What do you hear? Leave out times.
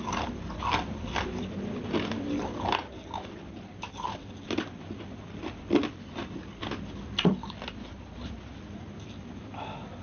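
Ice cubes being crunched and chewed close to the microphone: a long, irregular run of sharp cracks and crunches. A steady high-pitched whine sits underneath.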